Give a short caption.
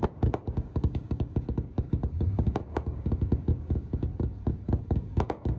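Wavelength 148-shot compound firework cake firing.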